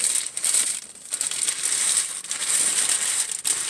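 Subway sandwich paper wrapper being crumpled and balled up in the hands: loud, irregular crinkling and crackling, with a brief lull about a second in.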